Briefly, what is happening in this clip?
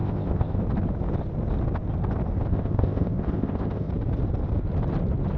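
Steady, loud wind noise buffeting the microphone of a selfie-stick camera as the rider moves along on an electric unicycle.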